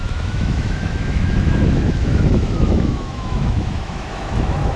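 Wind buffeting the microphone with a steady low rumble. Over it, a faint siren wail slowly rises and then falls away over about four seconds.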